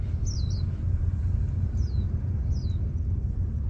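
Wind buffeting the microphone as a steady low rumble, with a bird calling several short, high chirps that slide downward in pitch.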